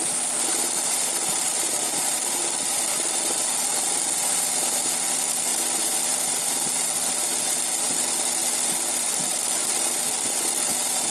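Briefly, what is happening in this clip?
A 20U industrial zig-zag sewing machine running steadily, stitching free-motion satin-stitch embroidery through hooped fabric: the needle's rapid, even clatter over a steady motor hum.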